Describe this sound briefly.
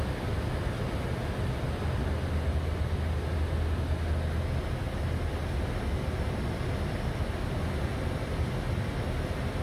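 Steady flight-deck noise of an Airbus A320-family airliner on final approach.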